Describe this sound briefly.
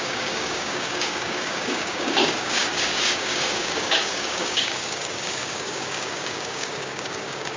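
Egg fried rice sizzling in a wok while a steel ladle scrapes and clinks against the wok, the hiss slowly dying away as the wok comes off the heat.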